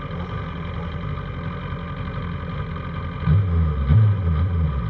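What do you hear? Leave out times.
Engines of race motorcycles running on the starting grid, led by the HRC Honda Steelie 600 carrying the microphone.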